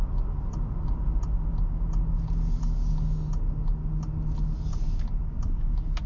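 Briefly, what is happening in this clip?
Toyota Fortuner 2.7-litre petrol SUV on the move: a steady low engine and road rumble.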